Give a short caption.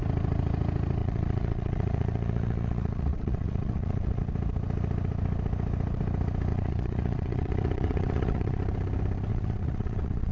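Harley-Davidson Softail V-twin engine running steadily while riding, with its ignition timing advanced, heard through a microphone inside the rider's helmet.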